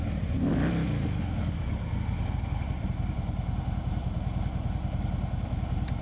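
The 103-cubic-inch V-twin engine of a 2014 Harley-Davidson Tri Glide idling steadily, with a short rise and fall in pitch, a quick rev, about half a second in. The engine has liquid-cooled heads and has just been started to show how it sounds.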